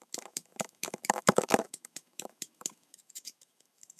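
Knife blade scraping and chipping at a chunk of ice, a rapid run of short scrapes and clicks, densest about one and a half seconds in.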